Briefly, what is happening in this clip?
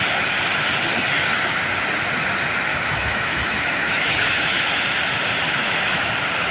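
Steady rushing of river water pouring past a brick weir wall, an even hiss with no breaks.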